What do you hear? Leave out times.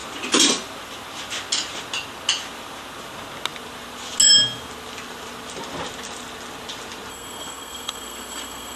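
Metal hardware being handled.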